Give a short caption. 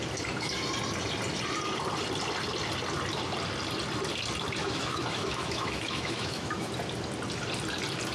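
Vinegar-eel culture poured slowly from a jug through a plastic funnel into a glass long-neck bottle, trickling and dripping steadily.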